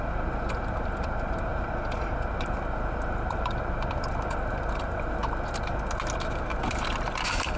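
Steady running hum inside a car, with a few faint clicks and swallows as water is gulped from a plastic water bottle in the second half.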